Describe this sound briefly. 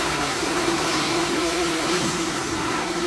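Hoover Dial-A-Matic U6039 upright vacuum's clean-air motor running steadily, drawing air through the hose and crevice tool: a constant motor hum over a rush of air.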